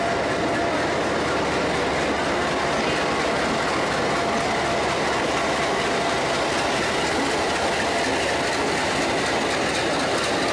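A WDM3A diesel-electric locomotive's 16-cylinder ALCO 251 engine running under power as it pulls a passenger train away from the platform, loud and steady, together with the sound of its wheels on the rails.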